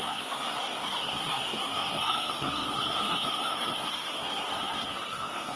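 Small waterfall splashing steadily over rock into a shallow pool, an even rush of falling water.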